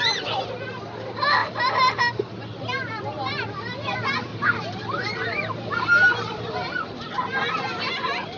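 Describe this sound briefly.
Several young children shouting, squealing and chattering as they play together.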